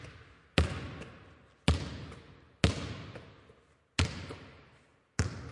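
A basketball bounced slowly on a hard floor, about six bounces roughly a second apart, each ringing out in a long echo.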